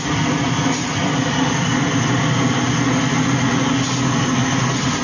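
Chainsaw engine running steadily at a constant pitch.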